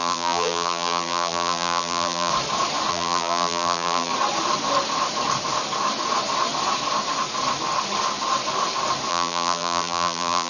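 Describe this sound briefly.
Frogs (kodok ngorek) calling in a chorus: a continuous, rapidly pulsing trill held at one pitch, over a steady hiss.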